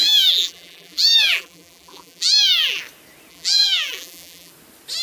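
Very young kittens mewing: five high-pitched calls, each rising and then falling in pitch, a little over a second apart.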